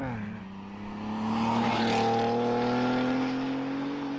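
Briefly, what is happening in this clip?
BMW E46's straight-six through a cat-back exhaust with a Valvetronic Designs valved muffler, valves open, accelerating hard.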